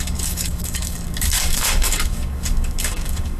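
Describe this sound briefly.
Foil wrapper of a Panini Prizm UFC trading-card pack crinkling as it is torn open and handled, in several short rustling bursts, over a steady low hum.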